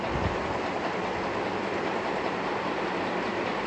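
Steady rushing background noise with a low rumble under it that cuts off suddenly at the end.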